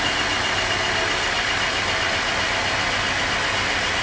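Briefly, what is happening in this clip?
Sawmill machinery running steadily.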